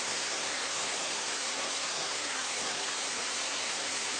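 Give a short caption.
Water pouring through a concrete dam's open spillway gates: a loud, steady, unbroken rush.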